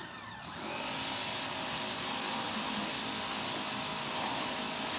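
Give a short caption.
Pressure washer running, its motor whine steady under the hiss of the water jet as it sprays wooden garden tables.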